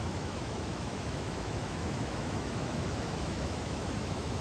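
Montmorency Falls, an 83-metre waterfall, heard close up: a steady, even rush of falling water.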